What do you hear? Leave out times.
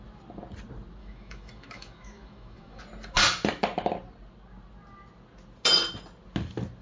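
Sharp metallic clicks and knocks of a screwdriver working on the exposed clutch and chain-brake parts of a Stihl 440 chainsaw.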